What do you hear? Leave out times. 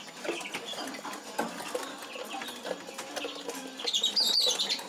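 Caged European siskins fluttering and hopping about their show cages.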